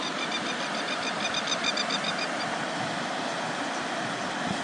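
Steady rushing of a river, with a quick run of high repeated chirps, about five a second, over the first two and a half seconds.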